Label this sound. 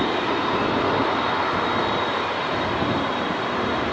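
jet airliner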